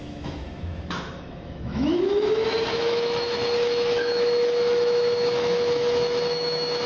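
Wet-dry vacuum with a floor squeegee switching on about one and a half seconds in. Its motor whine sweeps up quickly and settles into a steady high whine with a loud rush of air as it sucks up polishing slurry from a terrazzo floor.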